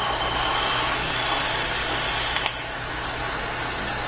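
A long drag on a vape: a steady airy hiss with a faint thin high whine. The whine stops with a click just under three seconds in, and a lower steady hiss carries on as the big cloud is exhaled.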